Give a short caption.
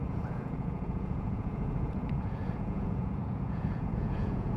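Go-kart engines running on the track as a steady, continuous drone.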